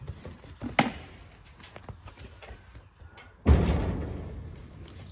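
A sharp knock about a second in, then a loud sudden bang near the end that rings and rattles away over about two seconds, likely from the cow or the people knocking against the trailer or its fencing.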